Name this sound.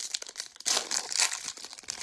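card pack wrapper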